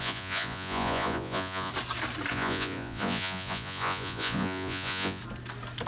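Cardboard box and packaging being handled: irregular sharp crackles, knocks and rustles as flaps are pushed aside and an item is lifted out, over a steady low hum.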